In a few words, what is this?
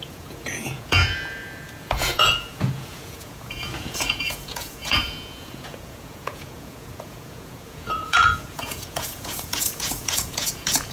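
whisk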